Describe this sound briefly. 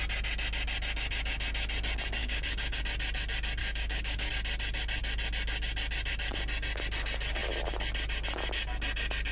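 Steady rushing noise with a low rumble beneath it.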